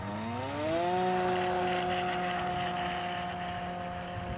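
Electric motor and propeller of a radio-controlled model Cessna 182 spooling up over about a second into a steady whine and holding there. It is running on a flat battery and lacks the power to get the plane off the ground.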